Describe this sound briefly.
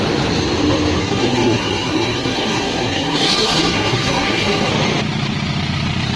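Indonesian passenger train coaches rolling past with a steady rumble.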